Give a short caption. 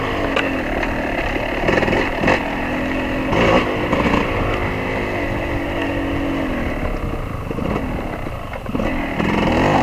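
Dirt bike engine heard from on the bike, revving up and easing off again and again, its pitch rising and falling as the rider works the throttle.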